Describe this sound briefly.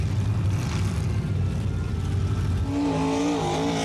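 Lifted mud-bog truck engines, including a diesel mega truck, running hard at high revs as they plow through deep mud.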